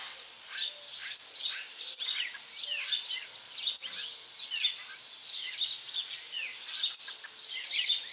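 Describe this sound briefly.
Dawn chorus: many birds chirping and whistling at once.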